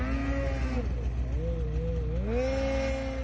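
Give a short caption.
Snowmobile engine revving up and down as the sled carves through deep powder on a steep slope.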